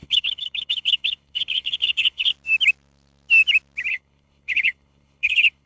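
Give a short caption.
A songbird chirping and trilling in quick, high, repeated phrases with short pauses between them, over a faint steady low hum.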